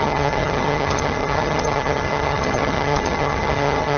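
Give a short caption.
About five faint computer mouse clicks, each a quick double tick of button press and release, over near-silent background hiss with a faint steady tone.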